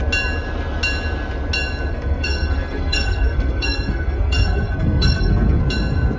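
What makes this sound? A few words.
diesel locomotive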